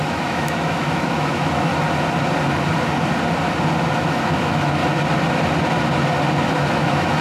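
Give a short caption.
Burning magnesium turnings in a crucible with a steady hiss.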